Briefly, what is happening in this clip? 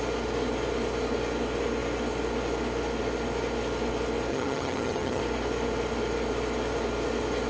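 A steady machine hum with hiss, holding one even tone. A few faint clicks and a soft thump come through as the plastic figures are handled.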